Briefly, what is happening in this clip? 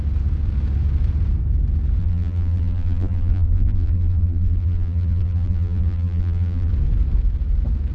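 Heavy rain drumming on a car's roof and windscreen, heard from inside the cabin, over the deep, steady rumble of the car driving on a wet road.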